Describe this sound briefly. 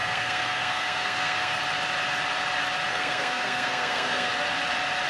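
An 8-axis CNC drilling machine running steadily in automatic mode, its spindle drilling holes around a pitch circle in a cast housing, with a steady whine over the machine noise.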